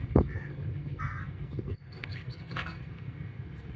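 Crow cawing twice in the first second and a half, with a sharp click just before the first caw, over a low steady rumble.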